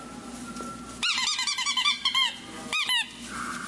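Labrador retriever puppies yelping while they wrestle: a quick run of short, high squeals starting about a second in, then a few more near the three-second mark.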